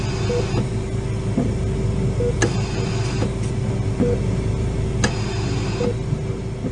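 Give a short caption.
Intensive care room sound from medical equipment, starting after a moment of silence.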